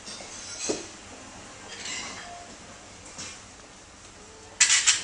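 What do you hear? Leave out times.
Scattered light clinks and knocks of hard objects.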